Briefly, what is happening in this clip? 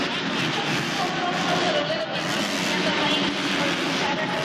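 Motocross dirt-bike engines running and revving on the track, their pitch rising and falling, heard through the reverberant arena over a loud public-address voice.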